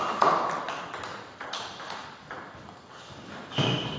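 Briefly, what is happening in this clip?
Table tennis ball clicking off bats and table in a quick rally, the clicks thinning out into a few fainter, more widely spaced taps as the point ends.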